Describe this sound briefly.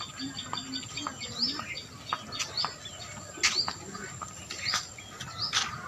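Birds chirping: a steady stream of short, high chirps.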